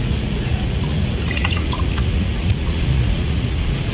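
Water trickling faintly from a garden hose into a dug earth pit, with a few small drip-like ticks in the middle.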